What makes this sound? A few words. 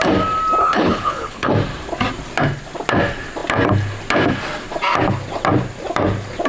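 wood knocking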